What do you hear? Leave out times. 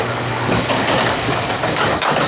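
Sectional garage door being raised.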